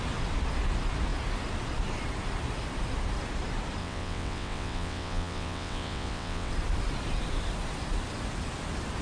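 Wind over an open grain field: a steady rushing noise with gusts of low rumble on the microphone that swell and fade.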